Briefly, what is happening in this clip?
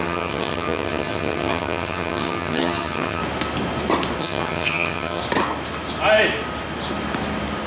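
Tennis balls struck by rackets and bouncing on a hard court during a rally.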